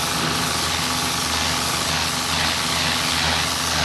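Pressure washer jetting water against a boat's hull: a loud, steady hiss of spray with a low, steady hum of the machine underneath.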